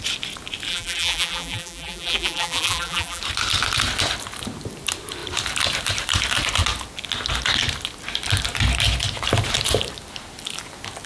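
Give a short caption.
Knife cutting through raw salmon on a plastic cutting board: close-up crackling crunches and tearing as the flesh is pulled back.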